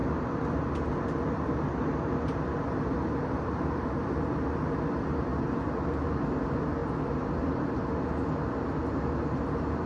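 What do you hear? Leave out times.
Steady cabin drone of an Airbus A321 in flight: engine noise and airflow over the fuselage, an even rush with a low steady hum and no changes in level.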